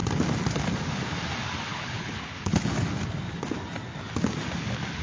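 Aerial fireworks display: a continuous run of shell bursts and crackling, with a few sharper bangs standing out, about two and a half seconds in and again about four seconds in.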